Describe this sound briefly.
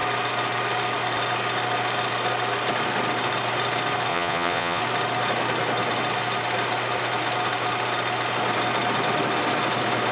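A 10-inch South Bend heavy lathe starts suddenly and runs steadily with a whine of gears and motor.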